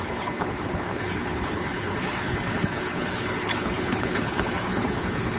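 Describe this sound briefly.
Cardboard product boxes being handled: faint rustles and scrapes.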